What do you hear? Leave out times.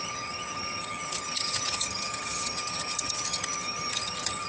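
Light clicks and taps of a model airplane wing and small hardware being handled on a workbench.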